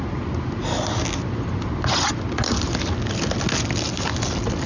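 Trading card hobby box being opened by hand: packaging tearing and crinkling in irregular crackly bursts, beginning about two seconds in.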